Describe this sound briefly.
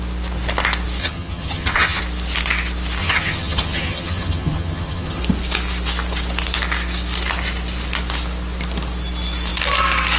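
Reformed gym chalk crushed and crumbled between fingertips: irregular crisp crunches and crumbling into loose powder.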